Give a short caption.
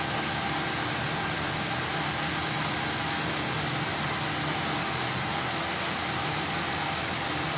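Pilatus PC-6 Turbo Porter's turboprop engine running steadily, heard from inside the cockpit.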